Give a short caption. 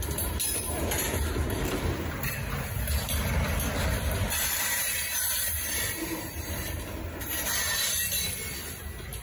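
A freight train of tank cars rolling past at close range, its steel wheels rumbling over the rails, with recurring stretches of high-pitched wheel squeal.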